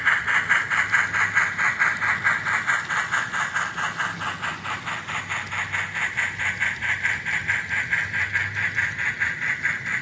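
N-scale Union Pacific Challenger steam locomotive model chuffing in an even, hissy rhythm of about five beats a second, with a low hum underneath.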